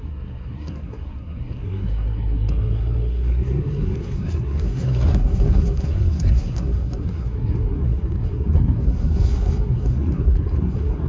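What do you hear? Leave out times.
Car interior engine and road rumble.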